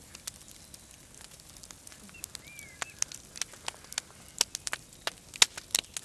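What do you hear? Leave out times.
Wood campfire crackling, with irregular sharp pops and snaps over a low hiss.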